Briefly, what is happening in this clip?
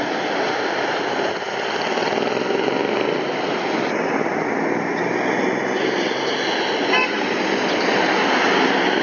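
Jet engines of an Airbus A320-family twin-jet airliner running as it passes low overhead on landing approach: a steady, loud rush of noise.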